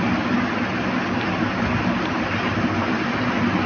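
Steady background noise, an even low hum and hiss with no distinct events.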